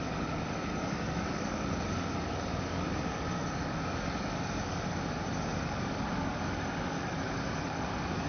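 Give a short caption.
A steady low engine drone.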